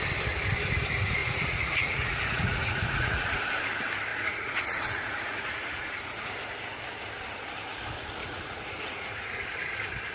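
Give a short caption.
Small 3D-printed RC tank driving, with a steady whine from its motors and gears and a rattle from its printed plastic tracks running over the ground.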